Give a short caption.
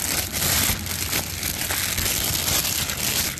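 Clear plastic packaging bag crinkling and crackling as it is handled and pulled off a packaged nylon gear pouch.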